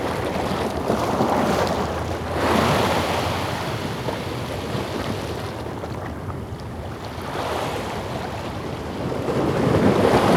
Soundscapes > Nature
Ocean Pier - Churning, Sloshing Waves, Salt Spray
Waves breaking against a concrete pier. Recorded with a Zoom H2n in 4 channel surround mode
beach, breaking, breaking-waves, coast, coastal, crashing, lapping, ocean, pier, relaxing, sea, sea-shore, seashore, seaside, shore, splash, splashing, spray, surf, tide, water, wave, waves